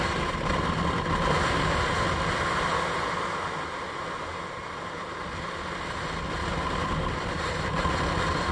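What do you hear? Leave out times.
Motorcycle engine running under way, mixed with wind rushing past the camera.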